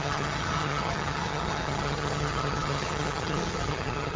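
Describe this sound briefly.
Rosenbauer firefighting water tanker's engine and pump running steadily, pump engaged while water is sent up to the roof turret.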